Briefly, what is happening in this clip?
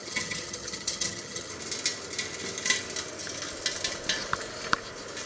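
Chicken frying in oil inside a lidded enamelled cast-iron casserole: a steady sizzle with scattered crackles and spits.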